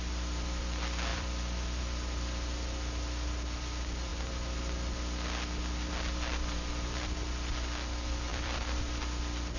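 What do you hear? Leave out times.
Steady electrical hum with several higher steady tones over a background hiss, with scattered short crackles.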